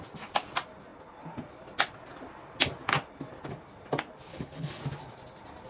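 Food containers being handled in an open refrigerator: a string of sharp plastic clicks and knocks as a clear plastic meat tray is lifted out, with a brief rustle about four and a half seconds in.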